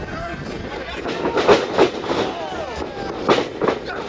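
Spectators shouting around a pro wrestling ring, broken by sharp impacts from the wrestlers' bodies in the ring, twice a little under two seconds in and twice again shortly before the end.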